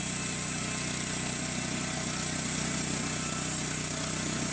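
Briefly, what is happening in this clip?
Woodland Mills HM122 portable bandsaw mill running, its small gasoline engine going steadily while the band blade cuts through a log, with a steady high hiss.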